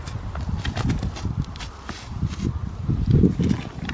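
Horse stepping over hay and frozen ground and nosing up to a handful of treats held close to the microphone: a run of uneven clicks and soft thuds.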